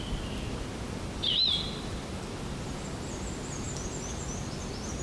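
Birds calling over a faint steady outdoor background: one loud, short chirp a little under one and a half seconds in, then a quick run of about ten very high, short falling notes for a couple of seconds.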